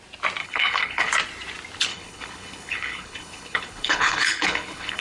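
Cooked snow crab leg shells clicking and crackling as the clusters are handled and lifted off the plate: a scattering of light clicks, thickest about four seconds in.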